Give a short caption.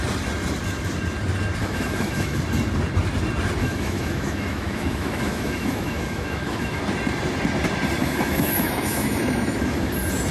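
Freight cars of a long mixed freight train rolling past: a steady rumble of steel wheels on rail.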